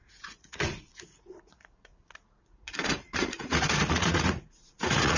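Plastic toner cartridge snapping into a laser printer's drum unit with one sharp click about half a second in, then two spells of dense plastic rattling as the cartridge-and-drum assembly is handled and shaken to spread the toner.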